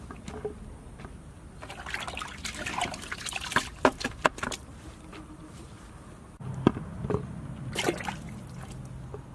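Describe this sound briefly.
Hands swishing cabbage leaves, cucumbers and a tomato in a bucket of water to wash them, sloshing and splashing in several spells, with water trickling off as the vegetables are lifted out.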